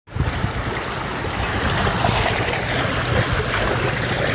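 Sea surf washing on the shore, with wind buffeting the microphone in a low rumble. It comes in abruptly just after the start and fades near the end.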